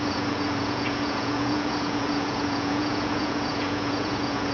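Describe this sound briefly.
Crickets chirping in an even, steady rhythm of high-pitched pulses, over a constant low hum.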